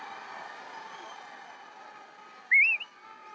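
Steady background crowd noise, then, about three-quarters of the way in, one short, loud whistle that rises and wavers in pitch: a person whistling.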